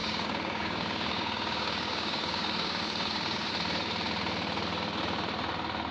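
A boat's engine running steadily as the boat moves through floodwater, a loud, even drone with water noise over it.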